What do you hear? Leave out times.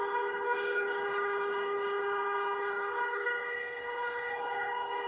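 A car horn sounding continuously on two steady notes, loud and unbroken.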